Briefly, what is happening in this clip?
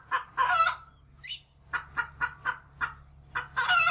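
A hen clucking in a quick string of short clucks.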